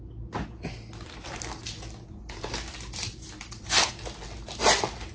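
Foil wrapper of a Pokémon card booster pack crinkling in the hands as it is torn open, with two louder rips about three and a half and four and a half seconds in.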